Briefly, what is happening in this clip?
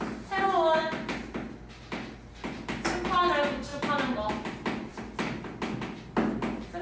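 Chalk writing on a chalkboard, a run of quick taps and clicks as the strokes go on, between stretches of a woman's speech.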